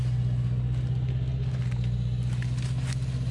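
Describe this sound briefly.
Loaded logging truck's diesel engine running steadily as it creeps along a rough dirt forest track. Dry branches and brush crackle and snap under its wheels.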